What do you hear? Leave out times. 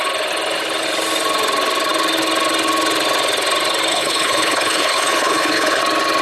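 A power tool running steadily with a rubbing, cutting noise as valve reliefs are cut into a motorcycle racing piston.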